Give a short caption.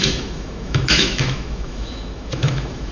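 Typing on a computer keyboard: irregular keystroke clicks in short clusters with pauses between, over a faint steady low hum.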